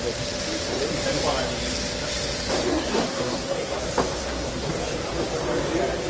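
Steady sizzling hiss from a charcoal grill with flames flaring up under the grate, with faint voices behind it and a light click about four seconds in.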